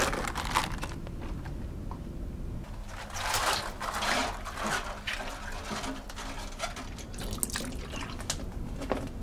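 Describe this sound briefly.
Kitchen tap water running into a stainless steel sink basin in several separate bursts, splashing over napa cabbage being rinsed. Early on the pitch of the running water rises as the basin fills.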